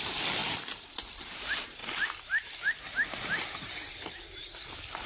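Dry grass and leaves rustling and crackling as someone pushes through undergrowth, loudest in the first second, with scattered snaps. In the middle a bird calls a run of short rising chirps, about three a second.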